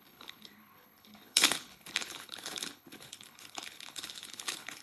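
Clear plastic zip-top bag crinkling and rustling as it is handled and opened. After a moment of quiet comes a loud sharp crackle about one and a half seconds in, then irregular crinkling.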